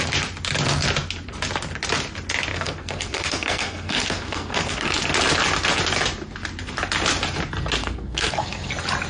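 Plastic package crinkling and crackling as dried shredded daikon (kiriboshi daikon) is shaken out of it into a glass bowl. It is a dense, continuous rustle of clicks, ending in one sharp click. Near the end it gives way to quieter tap water.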